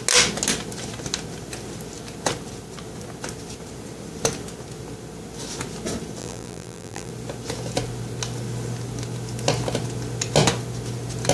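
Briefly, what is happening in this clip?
Hands handling a flexible corrugated plastic P-trap tube and its rubber washers, making scattered light clicks and taps with a few sharper knocks.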